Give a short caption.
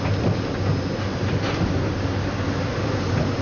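Suspended monorail car of the Ueno Zoo line running along its track, heard from inside the driver's cab: a steady low drone of the motors and running gear, with a few short clicks and knocks along the way.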